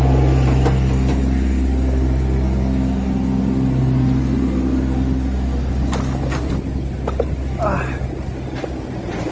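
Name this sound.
lawn mower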